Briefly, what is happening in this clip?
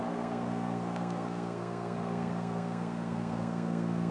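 Federal Signal STH-10 fire siren sounding a steady tone that wavers slightly in pitch and slowly eases in level.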